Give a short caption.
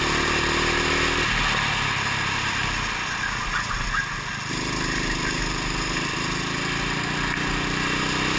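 Go-kart engine heard from a camera mounted on the kart, its revs climbing steadily along each straight and dropping sharply several times as the driver lifts off for the corners.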